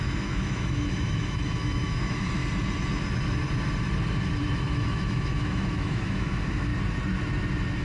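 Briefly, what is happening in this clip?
Energica Eva electric motorcycle riding at speed: a steady high whine from its electric drive, several thin tones together, over a constant low wind rumble on the microphone.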